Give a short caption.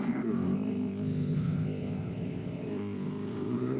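Suzuki Jimny off-road engine revving hard, rising and falling in pitch again and again as it works the vehicle through deep mud.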